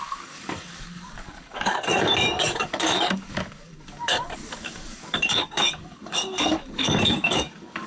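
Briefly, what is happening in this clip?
Cups, glasses and dishes clinking and knocking as they are handled.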